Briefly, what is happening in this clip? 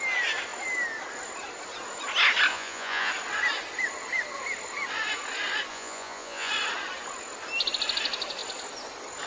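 Mixed wild birdsong: assorted chirps, short sliding whistles and rattling calls over a faint steady hiss.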